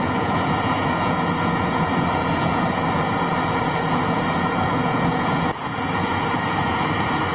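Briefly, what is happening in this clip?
Football stadium crowd noise.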